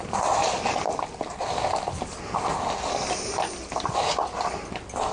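Hands mixing raw goat-head pieces and bones with turmeric and salt in a metal plate: irregular wet squishing and rustling, with small clicks as bone pieces knock against the metal.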